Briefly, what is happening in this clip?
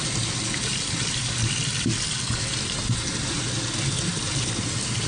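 Kitchen faucet running steadily into a stainless steel sink.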